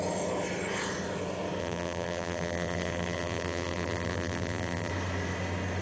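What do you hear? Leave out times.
Heavy equipment engine running steadily at a raised speed.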